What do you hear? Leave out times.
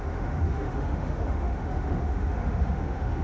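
A train in motion, heard from inside the carriage: a steady low rumble of running noise.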